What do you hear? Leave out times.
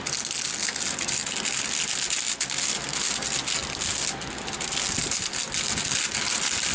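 Thin clear plastic packaging bag crinkling and rustling in the hand as it is handled and opened, a continuous run of fine irregular crackles.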